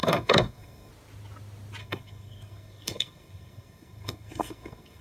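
Plastic strap buckle clicking and nylon webbing being handled and pulled as a belly strap is fastened around a spare-tire storage bag. Two sharp clicks near the start are the loudest, followed by a few lighter clicks and rustles.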